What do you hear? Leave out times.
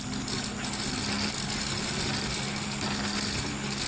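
Stepper motors salvaged from an old printer drive the pen carriage of a homemade CNC plotter.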